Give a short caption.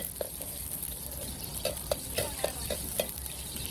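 Long steel ladle clanking and scraping against a wok while food sizzles in hot oil.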